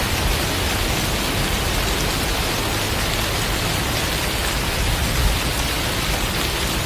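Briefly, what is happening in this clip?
Steady rain falling: an even, unbroken hiss of drops with a low rumble underneath.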